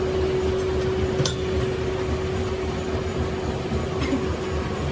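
Workshop machinery running with a steady hum and low rumble, with a sharp metallic clink about one and a half seconds in and another a little after four seconds, as the steel axle shaft is handled.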